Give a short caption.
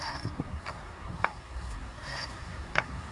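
Concrete paving blocks clacking against each other as they are lifted from a stack and set down on the laid paving.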